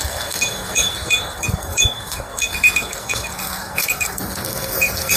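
Small metal bells on browsing goats clinking irregularly, several short rings a second, with crackling of dry brush as the goats push through it.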